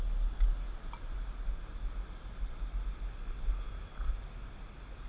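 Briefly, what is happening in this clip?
Low, uneven rumble of wind and movement on a worn camera's microphone as the wearer clambers over streamside boulders in waders, over a faint steady hiss.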